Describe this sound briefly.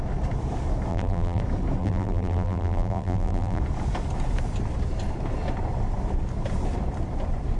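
Truck heard from inside the cab, driving slowly on a gravel lane: engine running under a steady low rumble of tyres and road noise.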